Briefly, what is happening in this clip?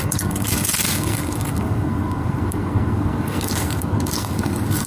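Slime handled close to the microphone: dense crackling, snapping and tearing as a dried crust is peeled off pink slime and clay-like slimes are pressed and pulled.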